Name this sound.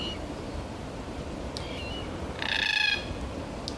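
cockatoo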